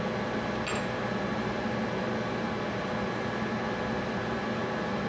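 Steady machine hum with a few steady tones in it, and one light click about a second in as small parts of the stage's rotation hub are handled.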